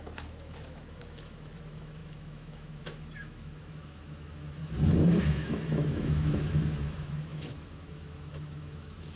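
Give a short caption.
2006 Ford Crown Victoria Police Interceptor's 4.6-litre V8 running through Hooker Super Comp Turbo mufflers.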